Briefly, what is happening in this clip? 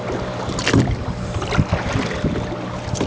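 A small rowboat being rowed with a pair of wooden oars in metal oarlocks.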